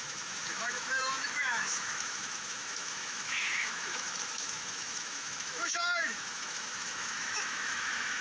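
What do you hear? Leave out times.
Water spraying from a kiddie car wash's pipe frame and falling on grass in a steady rain-like patter. A child's voice briefly calls out a few times.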